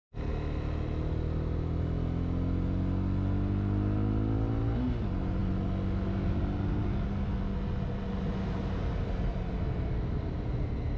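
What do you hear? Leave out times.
Honda CB300R single-cylinder engine running under way, its pitch climbing and falling off again several times as the rider accelerates and eases off.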